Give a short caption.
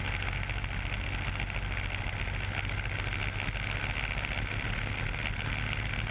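Race car's engine running hard at speed, heard from an onboard camera mounted on the car. The engine note stays fairly steady throughout, with a constant rushing noise over it.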